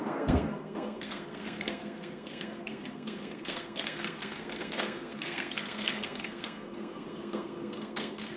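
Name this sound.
window film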